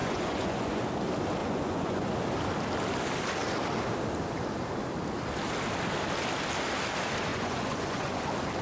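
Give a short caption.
Gentle sea waves washing onto a sandy beach.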